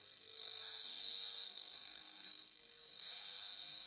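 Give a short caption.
Darsonval high-frequency glass comb electrode buzzing with a high-pitched whine as it is drawn over the scalp at raised power.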